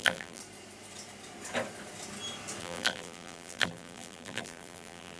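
The carrier frequency range selector of a vintage RF signal generator being turned, its rotary switch clicking through positions about six times, with a steady low hum underneath.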